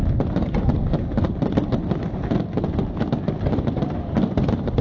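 Fireworks display: a dense, continuous barrage of bangs and crackles, many reports a second, over a steady low rumble.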